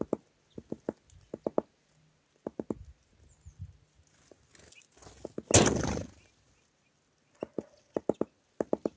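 Great spotted woodpecker pecking at food in a wooden feeder tray: quick bursts of three to five sharp taps, about one burst a second, pausing in the middle. A brief loud rush about five and a half seconds in.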